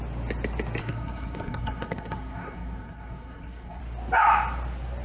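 Motor oil being poured from a plastic quart bottle through a funnel into the engine's oil filler, with light clicks and taps from handling the bottle and funnel. One short, loud sharp sound comes near the end.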